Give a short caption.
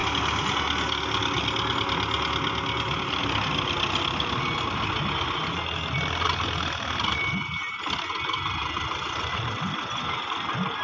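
Belarus tractor's diesel engine running steadily while it works its front loader, lifting a bucket of earth and tipping it into a cart.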